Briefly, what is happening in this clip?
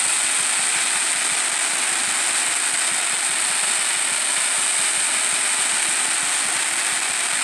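Fireworks: several sharp bangs of aerial shells bursting, each with a short echoing tail.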